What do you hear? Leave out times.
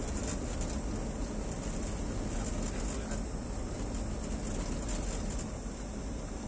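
Steady engine and road noise inside a car's cabin as it drives along at an even pace, a low rumble with a constant high hiss over it.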